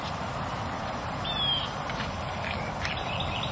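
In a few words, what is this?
ambience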